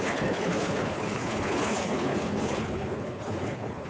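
Freight cars of a CSX train rolling directly over the listener, heard from between the rails under the train: steel wheels and trucks running on the rails in a steady, continuous noise.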